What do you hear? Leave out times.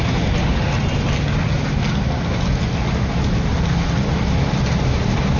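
Steady noise of heavy rain with a deep rumble, and a few faint clicks from two cats eating wet food off plates close by.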